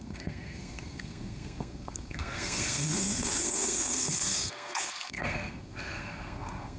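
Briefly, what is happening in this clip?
Close-miked eating sounds of a person with mint chocolate chip ice cream.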